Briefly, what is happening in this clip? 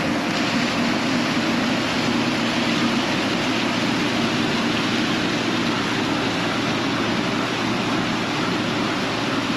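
John Deere combine harvesting field corn with its corn head: engine and threshing machinery running steadily at a loud, even level, a dense mechanical hum and rush.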